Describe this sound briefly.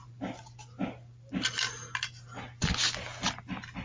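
Plastic toy garbage truck and toy bins being handled: a string of irregular light clicks and clatters of hard plastic.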